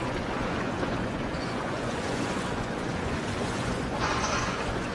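Steady wind buffeting the microphone over the wash of river water as a large container ship passes close by, with a short higher hiss just after four seconds in.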